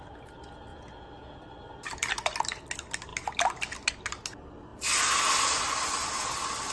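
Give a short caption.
Kitchen cooking sounds. First a steady hiss from a clay rice pot on a gas burner. After a cut, eggs are cracked and beaten in a glass bowl in a quick run of clicks and taps.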